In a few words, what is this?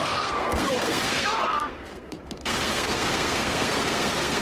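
machine gun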